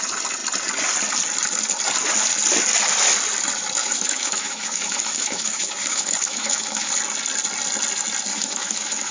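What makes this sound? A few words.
pouring water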